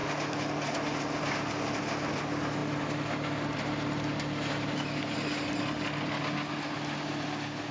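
Farmhand 8-foot tub grinder running steadily while grinding wood, its Allis Chalmers turbo-diesel engine giving a constant hum under a dense spray of small ticks as ground wood comes off the discharge conveyor.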